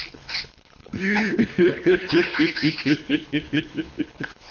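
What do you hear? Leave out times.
A baby and a man laughing hard, in long runs of rapid ha-ha pulses broken by brief pauses for breath.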